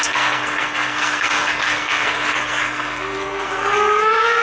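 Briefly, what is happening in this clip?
Steam locomotive 18 201 working slowly, with a run of irregular beats and clatter.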